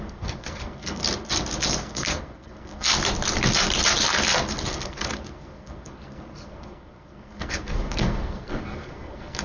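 Trading-card pack wrapper torn open and crinkled, with cards handled and slid against each other; the crinkling is loudest about two and a half to four and a half seconds in.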